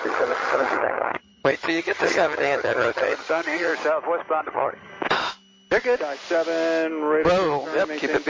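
Voices talking continuously over aircraft headset audio, with two brief breaks in the talk and a faint steady hum beneath.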